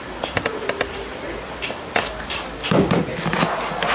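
Scattered knocks and taps on the wooden cabinet of a waterlogged speaker as it is handled, a few louder in the second half; the wood is soft and its layers are coming unglued.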